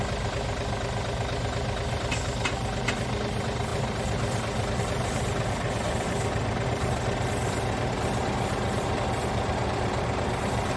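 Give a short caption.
Scania R410 tractor unit's 13-litre inline-six diesel idling steadily.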